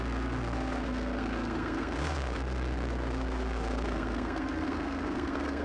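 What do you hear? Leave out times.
Vehicle engines idling close by, a loud steady low engine note with other engine notes wavering in pitch above it.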